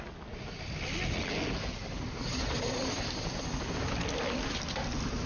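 Mountain bike tyres rolling and skidding on a dirt trail, a steady rushing noise.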